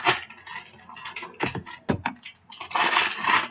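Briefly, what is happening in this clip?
Foil blind-bag wrapper being handled, crinkling and rustling in short irregular bursts.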